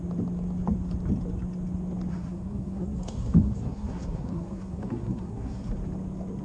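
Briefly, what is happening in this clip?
Steady hum of a bass boat's electric trolling motor, with wind rumbling on the microphone. A few small clicks and knocks come from reel handling and the deck.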